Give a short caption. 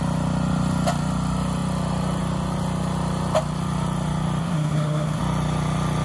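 Small single-cylinder gasoline engine of a rear-tine garden tiller running steadily under load while its tines churn soil, with a few brief clicks along the way.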